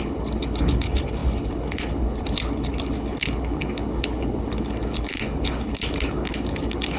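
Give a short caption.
Siberian chipmunk crunching a crisp dried vegetable chip: sharp, crackly bites and chews coming in irregular clusters.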